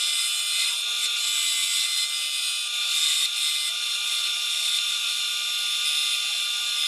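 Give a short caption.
Wood lathe spinning an ash spindle blank.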